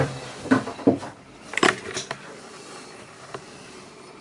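A handful of light knocks and bumps in the first couple of seconds, then a quiet stretch.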